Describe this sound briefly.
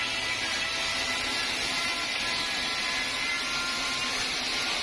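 Band sawmill cutting lengthwise through a teak log: the band blade runs steadily through the wood with an even, hissing saw noise and a faint whine whose pitch shifts slightly now and then.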